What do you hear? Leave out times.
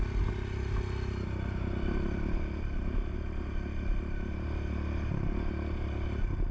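Dirt bike engine running under throttle while riding a dirt trail.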